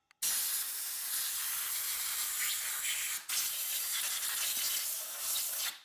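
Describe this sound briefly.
Pressurised cleaning spray hissing in trigger-controlled bursts, blasting debris out of a motorcycle's primary drive case.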